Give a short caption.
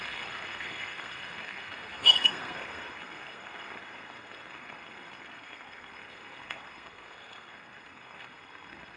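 Steady rush of muddy floodwater flowing across a road, swelling a little now and then.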